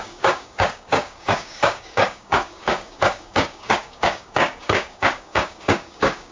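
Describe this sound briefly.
Self-massage slapping.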